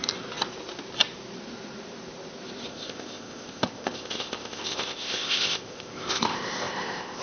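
A stiff paper greeting card being handled: faint paper rustling with a few small sharp taps, and a longer rustle of paper sliding against paper near the end.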